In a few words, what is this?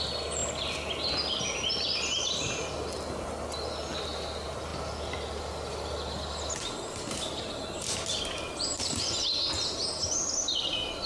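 songbird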